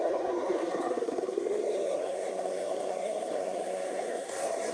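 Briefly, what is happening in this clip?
Engine sound of a radio-controlled model dump truck as it drives through mud.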